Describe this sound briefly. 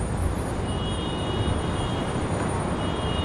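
Outdoor city ambience: a steady rumble of distant traffic.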